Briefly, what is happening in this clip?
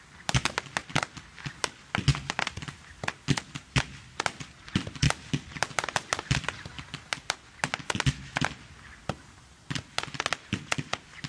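Firework batteries firing in rapid succession.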